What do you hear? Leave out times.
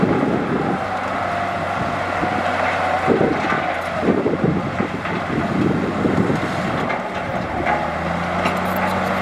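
Heavy diesel earthmoving machinery running under varying load.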